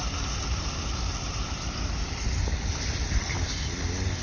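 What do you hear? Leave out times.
Shallow creek water running over rocks, under a steady low rumble.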